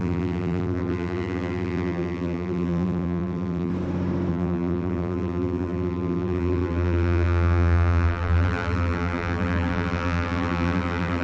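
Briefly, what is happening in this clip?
Fendt Favorit 514 C tractor's six-cylinder diesel engine running steadily under load as it drags a levelling blade through loose soil.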